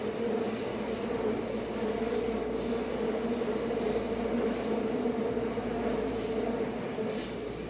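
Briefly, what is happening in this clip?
Electric commuter train running on the rails, a steady droning hum over rolling wheel noise.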